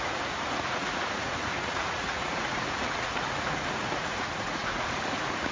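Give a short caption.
Steady rain falling on trees and broad leaves, an even hiss that holds without a break.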